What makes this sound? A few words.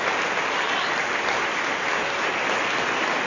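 audience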